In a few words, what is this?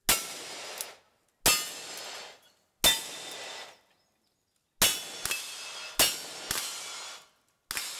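gunshots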